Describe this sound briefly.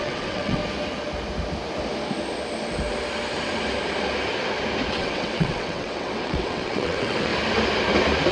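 NMBS class 28 (Bombardier TRAXX) electric locomotive pulling away.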